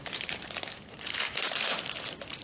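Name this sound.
plastic bag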